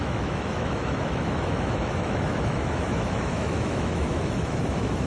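Ocean surf breaking and washing up over a lava-pebble beach: a loud, steady rush of water with a deep rumble.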